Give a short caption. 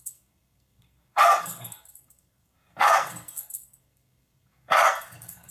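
Jack Russell terrier barking.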